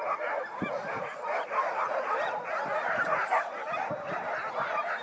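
Many harnessed sled dogs barking, yipping and whining at once in a dense, unbroken chorus, with no pause in the din.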